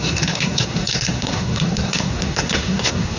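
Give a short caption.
Scissors snipping through paper, faint and irregular, with pauses between the cuts.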